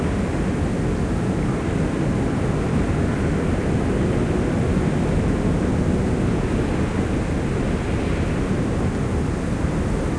ambience shore village
Ambience. Some seabirds, the shore and a distant road with a passing truck and motorbikes. Captured on a hill nearby coast and village with zoom H4n. Normalized/render in Reaper.
field-recording, coast, ambience, traffic